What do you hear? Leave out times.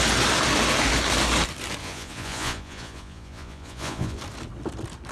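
Clear cellophane gift-basket wrap crinkling in bursts as it is handled.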